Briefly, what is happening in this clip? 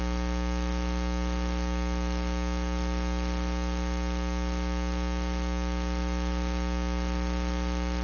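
Steady, unchanging electrical mains hum with a buzz of higher overtones and a hiss above it.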